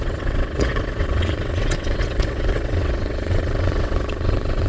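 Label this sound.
footsteps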